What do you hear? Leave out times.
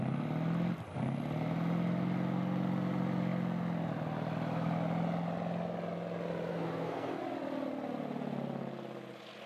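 Diesel semi truck's engine running hard at high revs under heavy load while pulling a weight-transfer sled.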